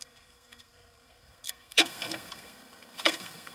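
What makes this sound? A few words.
honey bees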